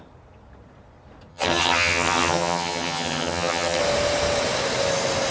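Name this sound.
car engine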